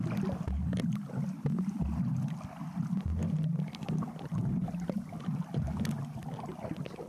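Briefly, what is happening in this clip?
Muffled underwater sound from a submerged camera.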